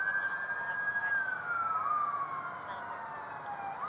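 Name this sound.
siren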